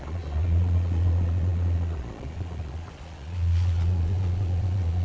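Low rumble inside a moving car from road and wind noise, loud, swelling, easing off midway and swelling again.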